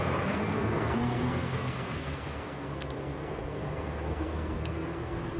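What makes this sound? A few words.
vehicle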